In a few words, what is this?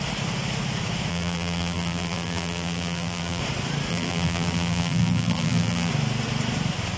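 hum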